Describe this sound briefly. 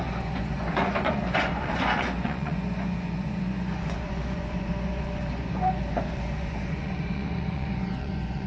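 Hitachi EX120 long-reach excavator's diesel engine running steadily under hydraulic load, with three spells of knocking and scraping as the bucket works the earth bank.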